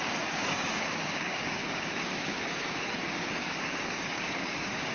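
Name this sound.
waterfall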